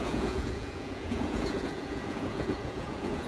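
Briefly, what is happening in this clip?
Intermodal freight train of double-stack container cars and trailers passing close at speed: a steady rumble and rush of wheels on rail.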